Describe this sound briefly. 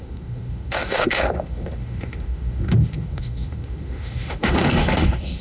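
Soft handling noises over a low steady hum.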